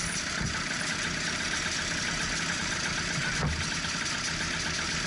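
Racing kart engine idling steadily at close range, with one brief knock about three and a half seconds in.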